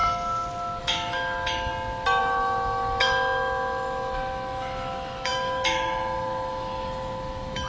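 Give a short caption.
Wind chimes ringing in the wind before a storm, many notes struck at uneven times and ringing on over one another, over a low rumble of wind.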